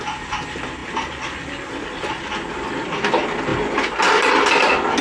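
Plastic toy train set: low mechanical clicking and whirring, then a louder run of sharp plastic clicks and rattles starting about four seconds in.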